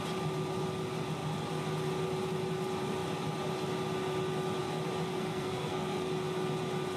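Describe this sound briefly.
Airbus A320's IAE V2500 turbofan engines at idle thrust while taxiing, heard from inside the cabin over the wing. A steady hum with a constant whine, mixed with cabin air noise.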